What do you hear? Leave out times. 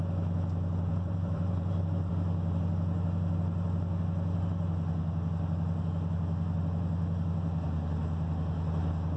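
Dually pickup truck's engine heard from inside the cab, cruising at a steady speed with a deep, even drone through its new fiberglass-packed mufflers and leak-free headers.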